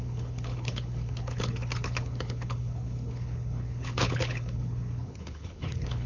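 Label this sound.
dishwasher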